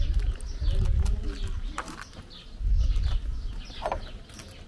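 Small birds chirping in short falling calls, over low rumbling that is strongest in the first second and about three seconds in.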